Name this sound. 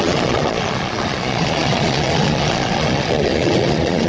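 passenger train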